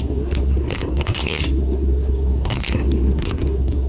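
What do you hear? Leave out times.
Cockatiel grinding its beak.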